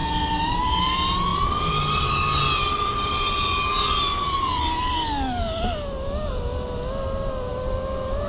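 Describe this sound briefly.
Motor and propeller whine of a 5-inch FPV quadcopter with iFlight Xing2 2207 1855kv brushless motors in flight, heard from its onboard camera.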